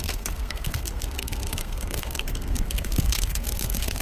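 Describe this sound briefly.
Ice pellets ticking and crackling on frozen snow close by, a dense, irregular patter of sharp clicks over a low rumble.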